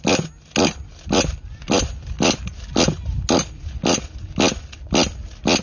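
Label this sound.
pull starter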